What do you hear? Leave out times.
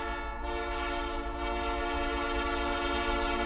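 Horn of a GE ES44AC-H diesel locomotive blowing one long, steady chord of several notes as the train approaches.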